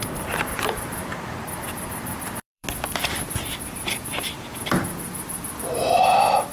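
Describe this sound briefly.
Night-time outdoor ambience: insects pulsing steadily and high, with scattered faint clicks.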